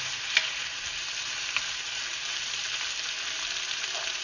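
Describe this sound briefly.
Sweet potato, carrot and ground pork sizzling steadily in a hot wok, with a few sharp clicks and scrapes from a wooden spatula stirring them.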